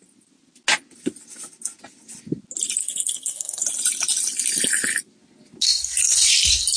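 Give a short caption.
Mead trickling through a cloth straining bag into a plastic pitcher.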